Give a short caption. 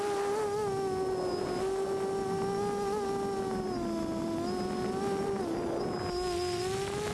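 Quadcopter's four Cobra 2213 2000kv brushless motors spinning 6-inch propellers, a steady high whine in flight.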